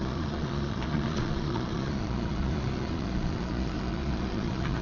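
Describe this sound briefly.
JCB backhoe loader's diesel engine running at a steady speed while the backhoe arm works. A few sharp clanks cut through.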